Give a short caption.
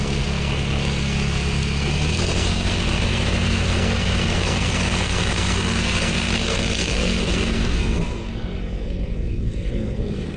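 Single-engine light propeller plane's piston engine running at a steady low throttle setting.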